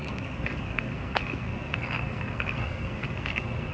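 Footsteps on a gravel lot: scattered light crunches over faint steady outdoor background noise with a thin, high-pitched hum.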